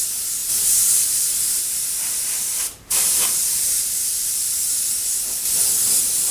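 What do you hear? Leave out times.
Airbrush spraying paint.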